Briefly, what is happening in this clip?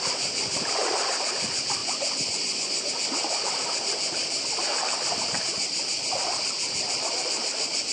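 A continuous high chorus of cicadas.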